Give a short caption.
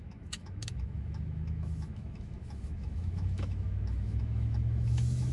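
Ram pickup truck's engine and tyre noise heard from inside the cab, pulling away and accelerating.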